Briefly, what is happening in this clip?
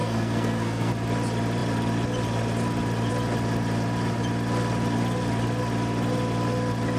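Engine of a slow-moving vehicle running steadily over rough grass: a constant low drone with a faint steady whine above it.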